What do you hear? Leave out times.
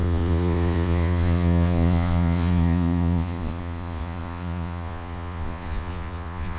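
Creek water rushing close to the camera.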